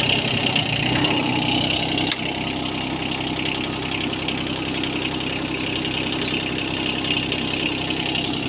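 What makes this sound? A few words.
excavator engine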